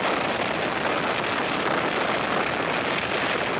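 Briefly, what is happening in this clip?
Steady loud rush of freefall wind over the camera microphone during a tandem skydive, starting from the open door of the jump plane.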